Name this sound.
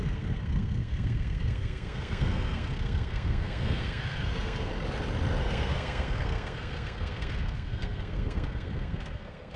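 car engine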